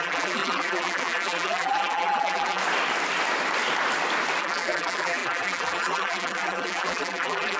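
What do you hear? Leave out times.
Audience applauding steadily, a dense patter of many hands.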